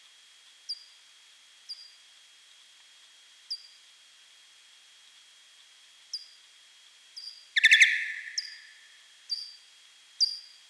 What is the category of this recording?
Soundscapes > Nature